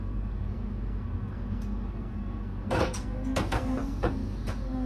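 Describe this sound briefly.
Steady low hum inside the driver's cab of an NS VIRM double-decker electric train, with a few scattered clicks.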